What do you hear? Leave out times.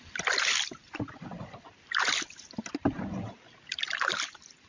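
Small wooden canoe being paddled on a river.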